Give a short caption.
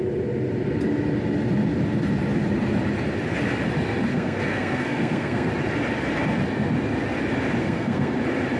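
Freight train of container wagons rolling over a level crossing, wheels clattering over the rail joints.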